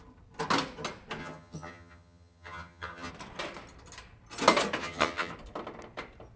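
Steel-mesh utility trailer ramp gate being handled, clanking and rattling in several irregular bursts, loudest about four and a half seconds in.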